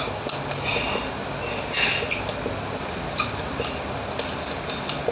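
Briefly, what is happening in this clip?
Felt-tip whiteboard marker squeaking in short, irregular strokes on the board as words are written, over steady low room noise.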